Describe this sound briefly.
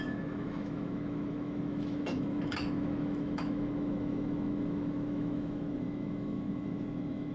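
Ceramic bowls and dishes knocking and clinking against a dishwasher's wire rack as they are set in.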